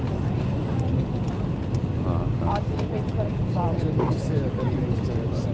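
Steady low hum inside an airliner cabin, with passengers talking indistinctly in the background.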